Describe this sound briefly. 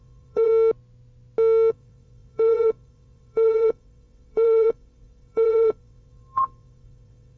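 Countdown leader beeps.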